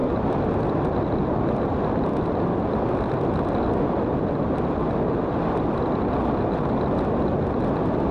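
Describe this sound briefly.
Steady wind rush buffeting the camera microphone at speed on a fast downhill descent, an even roar that holds constant throughout.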